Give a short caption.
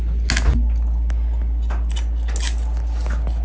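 Spoon scraping the peel off fresh ginger root on a wooden cutting board: many short scratchy strokes and clicks, over a steady low hum.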